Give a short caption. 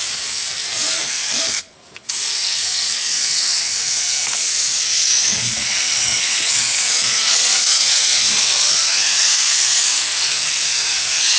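Aerosol spray can with a turbo spray nozzle spraying black coating.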